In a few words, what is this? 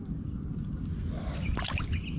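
water splash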